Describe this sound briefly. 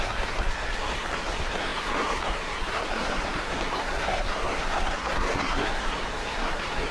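Heavy tropical rain falling steadily: a dense, loud hiss of rain hitting surfaces, with a low rumble underneath.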